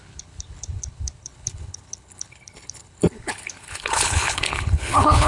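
A hooked tilapia splashing at the water's surface as it is pulled in and lifted out on a bamboo pole, with the splashing building from about three and a half seconds in. Before that, a faint rapid high ticking, about five a second, over near silence.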